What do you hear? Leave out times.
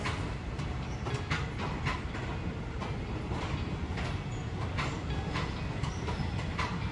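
Passenger coaches rolling slowly along the track, steel wheels clacking irregularly over rail joints and points above a steady low rumble.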